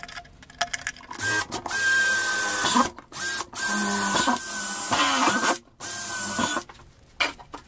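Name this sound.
electric motor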